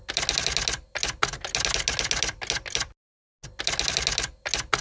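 Typewriter keystrokes clacking rapidly, several a second, in two runs with a short break a little past two and a half seconds in, in step with text typing out on the screen.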